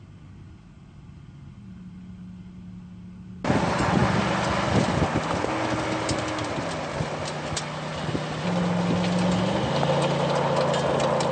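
Ford F-150 SVT Raptor's V8 running hard across loose lakebed sand. It is distant and faint at first, then suddenly close and loud about three and a half seconds in, with the engine note rising and falling and a crackle of sand and grit thrown by the tyres.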